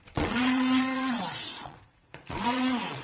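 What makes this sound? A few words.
immersion blender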